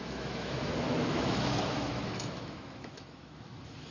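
A motor vehicle passes by, swelling to its loudest about a second or two in and then fading away. A few light clicks are heard about halfway through.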